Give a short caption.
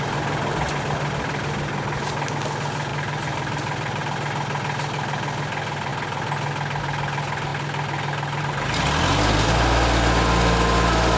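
Blue compact tractor's engine idling steadily.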